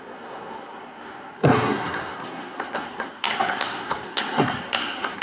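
Table tennis rally: a celluloid ball clicking off the paddles and table in quick alternation, about three or four clicks a second, after a loud thud a little under one and a half seconds in.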